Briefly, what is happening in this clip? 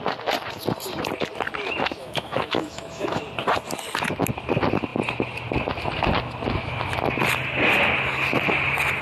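Footsteps walking across grass, gravel and paving stones: an irregular run of soft crunches and sharp clicks.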